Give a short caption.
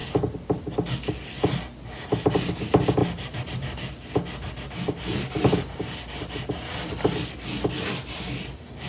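A drawing stick scratching and rubbing across a sheet of paper pinned to a corkboard, in quick irregular sketching strokes with short pauses between them.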